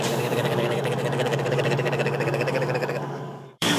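A vehicle engine running steadily at an even pitch, with a fast, regular pulse. It fades away and the sound cuts off suddenly near the end.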